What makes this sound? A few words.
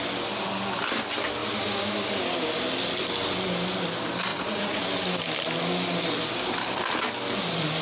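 vacuum cleaner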